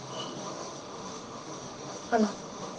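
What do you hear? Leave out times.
Steady hiss of room noise.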